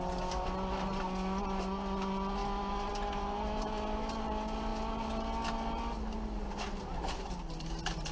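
Nissan Micra rally car's engine, heard from inside the cabin, held at high revs with its pitch creeping up slowly, then the revs drop about six and a half seconds in and dip again just before picking back up near the end. Stones and gravel tick and clatter against the underside throughout.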